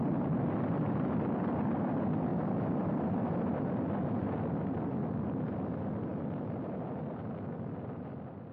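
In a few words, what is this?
rocket engine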